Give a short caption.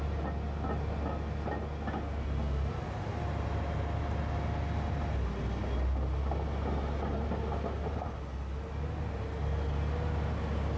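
Hitachi ZX870 excavator working: the diesel engine drones steadily under load, with a wavering hydraulic whine as the boom and bucket are moved.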